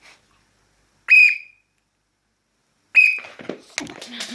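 Two short, sharp whistle blasts, each a steady high tone under half a second long, about two seconds apart. Scuffling and clicking noises follow near the end.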